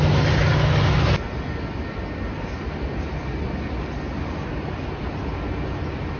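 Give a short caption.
Metra EMD F40PH diesel locomotive's engine running under load as it pushes a commuter train away, a steady low drone that slowly fades.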